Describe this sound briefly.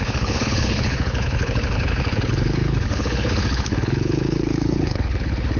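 Dirt bike engine running while being ridden slowly over a rough trail, the throttle opened and closed again and again so the engine note rises and falls.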